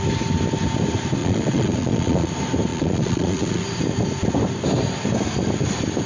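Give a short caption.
Continuous loud mechanical rumble with a steady hum running underneath, like machinery running.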